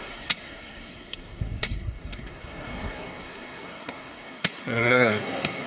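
A handful of sharp, separate knocks or taps at irregular intervals, with a brief vocal sound about four and a half seconds in.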